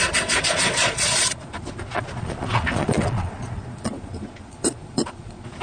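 Metal parts and tools being handled on a go-kart-style trike frame: rapid, even clicking for about two seconds, then a single loud clunk about halfway through and a couple of sharp metallic clicks after it.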